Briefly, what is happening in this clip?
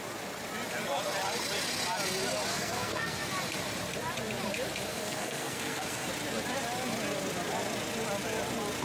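Several voices talking over one another outdoors, a general murmur of chatter from performers and onlookers, with a steady low rumble and a few small clicks underneath.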